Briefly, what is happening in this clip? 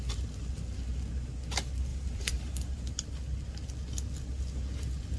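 Open wood fire crackling, with scattered sharp pops.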